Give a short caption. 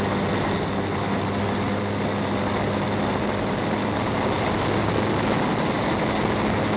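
Small fixed-wing drone's propeller motor, heard from a camera on the aircraft, running at a steady hum over the rush of air in flight.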